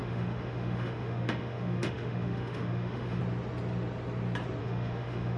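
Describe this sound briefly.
Metal spatulas scraping and tapping on the frozen steel plate of a rolled-ice-cream machine as ice cream is spread flat, over a steady low hum from the machine's refrigeration unit.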